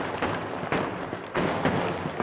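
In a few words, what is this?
fireworks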